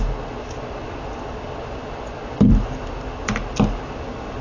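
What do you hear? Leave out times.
Jewelry pliers and small metal findings clicking and tapping as they are handled on a cutting mat, over a steady hiss.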